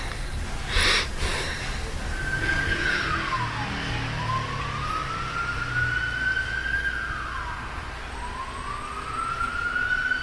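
Emergency vehicle siren wailing in a slow cycle, its pitch climbing slowly, holding, then dropping quickly about every four seconds, over a low steady rumble.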